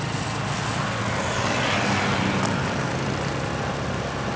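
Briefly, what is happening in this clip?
Motorcycle ride heard from the saddle: the engine running steadily under wind rushing over the microphone, which swells and fades in several surges.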